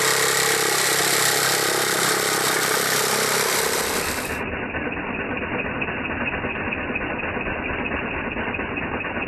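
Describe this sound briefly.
Tichop TJS-18-B cordless brushless jigsaw running steadily while its blade saws through a wooden board. The orbital action is off (setting 0), so the blade strokes straight up and down, giving a clean but slower cut, and the blower is switched on.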